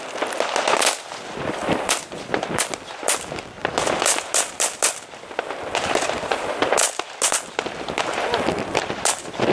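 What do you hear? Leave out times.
Firecrackers going off all around: dozens of sharp bangs at irregular intervals, some close and loud, others distant, over a constant background of crackling and far-off bangs.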